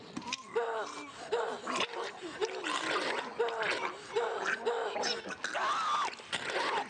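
Horror film soundtrack of a violent attack: a voice crying out over and over, about two cries a second, with a woman screaming and a man's wet choking and gurgling.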